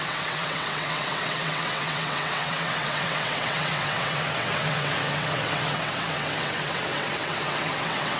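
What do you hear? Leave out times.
Hasatsan H2050 vacuum hazelnut harvester running steadily while it harvests through three suction hoses: a constant machine hum under a rushing of air.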